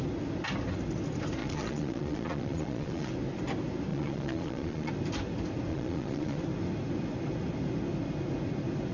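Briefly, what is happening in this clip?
Steady low cabin roar of a Boeing 777-300ER in flight, the rush of airflow and engines.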